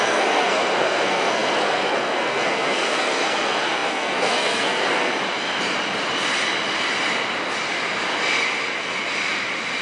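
New York City Subway No. 4 train running through the station past the platform, a dense steady rattle and rumble with a faint high wheel whine. It slowly grows quieter as the train pulls away.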